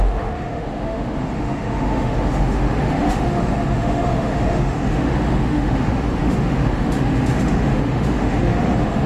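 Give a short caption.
Inside a SEPTA Market–Frankford Line elevated train car running along the track: a steady rumble and rattle.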